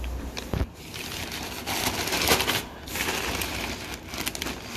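Plastic poly mailer bag crinkling and rustling as it is handled and squeezed in the hands. The crackling is uneven, growing louder in the middle as the bag is gripped.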